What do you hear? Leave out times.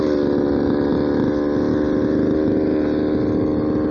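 MTX 4540 45 cc two-stroke chainsaw with a 15-inch bar and full-chisel .325 chain, bucking a birch log. It revs high with a wavering pitch.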